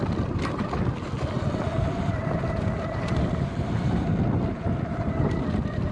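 Sur Ron X electric dirt bike riding over a rough trail: a steady electric-motor whine over wind rumble on the helmet microphone, with a few sharp knocks as it goes over rocks.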